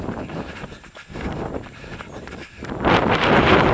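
Wind buffeting the microphone over the footfalls of runners on a path. The wind noise rises sharply about three seconds in.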